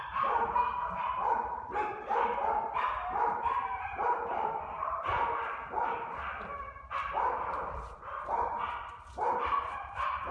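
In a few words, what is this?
dog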